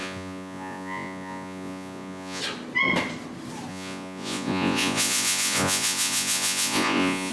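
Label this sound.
gas stove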